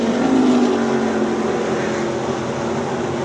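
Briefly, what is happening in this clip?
NASCAR Cup cars' V8 engines running at speed on the track, several passing one after another with the pitch falling as each goes by, over a steady drone of cars farther around the circuit. A small waterfall splashes underneath as a steady hiss.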